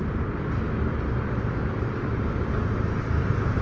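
Steady city street traffic noise: cars and other vehicles running past, with a continuous low hum of engines and tyres.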